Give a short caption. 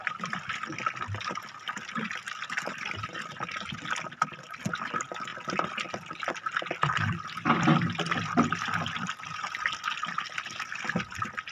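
Water splashing and running, with a steady high whine throughout and scattered small knocks and clicks.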